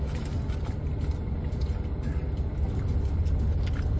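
Steady low hum of a car idling with the air conditioning running, heard inside the cabin.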